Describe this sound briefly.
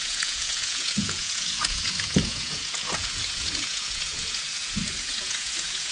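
Nannygai fillets sizzling in butter in a frying pan, a steady hiss, with light scrapes and knocks of a wooden spatula against the pan.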